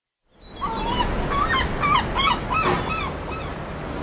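Gulls calling, a quick run of short yelping cries over a low background rumble, starting about a second in after a moment of silence.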